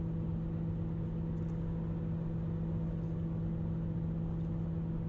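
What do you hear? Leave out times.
Heavy tow truck's engine running at a steady idle: a constant low hum that holds one pitch.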